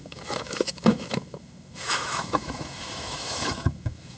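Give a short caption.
A plastic VHS cassette and its cardboard slipcover being handled: a series of sharp clicks and knocks.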